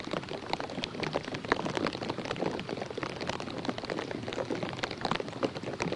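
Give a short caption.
Rain falling steadily: a dense patter of drops that never pauses.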